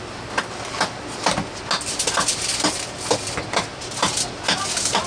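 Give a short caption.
A kitchen utensil knocking repeatedly on a hard surface.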